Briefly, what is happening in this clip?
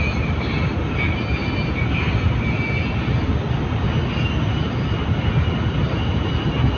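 Steady low rumble of a car ferry under way, heard from its deck: engine drone mixed with the rush of water along the hull.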